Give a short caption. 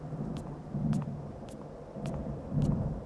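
Thunder rumbling over a noisy background of rain, with scattered sharp clicks and crackles.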